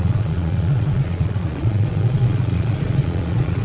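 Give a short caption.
Steady low rumble of a running motor vehicle engine.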